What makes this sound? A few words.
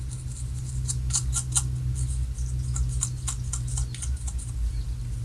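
comb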